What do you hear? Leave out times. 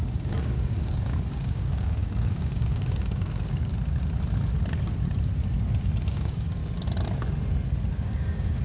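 A procession of cruiser and touring motorcycles riding slowly past one after another, their engines making a steady, loud low-pitched sound that carries on without a break.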